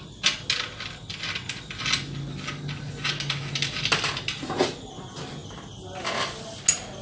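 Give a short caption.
Irregular clicks, taps and knocks of wooden parts and metal tools being handled on a wooden workbench during hand assembly, with some sharper metallic clinks.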